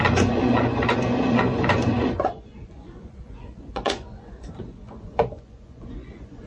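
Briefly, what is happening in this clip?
Singer Tradition electric sewing machine running steadily at a straight stitch, its needle mechanism ticking regularly, as it sews a label onto an elastic band.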